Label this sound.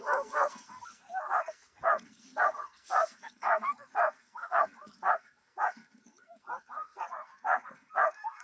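dog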